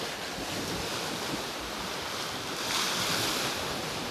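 Steady rush of sea waves on the shore mixed with wind, with gusts buffeting the microphone; the noise swells for about a second starting around three seconds in.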